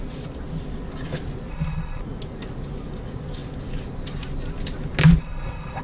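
Soft handling noise of trading cards and their cardboard box under gloved hands: faint rustles and small ticks, with one sharp knock a little over five seconds in.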